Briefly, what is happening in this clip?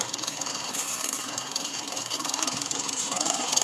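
Drill press running, its bit cutting a small hole into a cast leveling-box housing: a steady machine hum with cutting noise.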